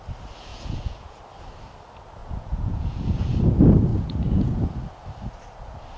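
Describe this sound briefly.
Rustling of clothing and handling bumps close to the microphone as the angler shifts and reaches out.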